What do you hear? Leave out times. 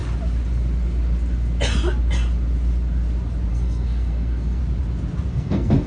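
Metro-North M7 electric railcar running, heard from inside the car: a steady low rumble of wheels on rail.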